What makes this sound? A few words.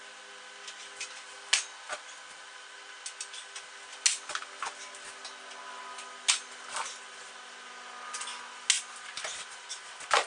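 assembly work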